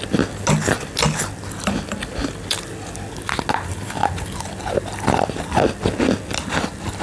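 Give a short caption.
Crisp, brittle food being bitten and chewed close to the microphone.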